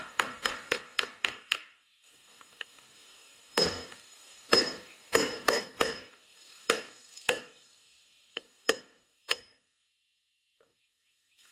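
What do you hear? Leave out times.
Hammer driving galvanized twist-shank nails into 2x6 tongue-and-groove wood roof decking: runs of quick blows, several to each nail, with a high metallic ring on some of the later strikes.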